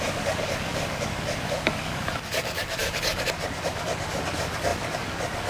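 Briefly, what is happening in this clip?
An onion being grated on a metal box grater.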